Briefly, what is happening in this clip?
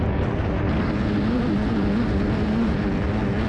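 Formula 2500 racing hydroplane's engine running steadily at race speed, heard from on board, a loud unbroken drone over wind and water noise.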